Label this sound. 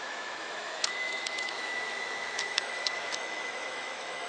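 model airplane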